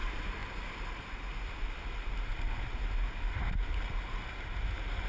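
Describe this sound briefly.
River rapids rushing, growing louder as the canoe approaches and runs into the whitewater, over a low rumble of wind on the microphone. A couple of sharp knocks.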